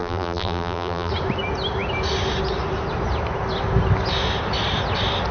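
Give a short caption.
Small birds chirping with many short, scattered calls over steady outdoor background noise and a faint steady hum.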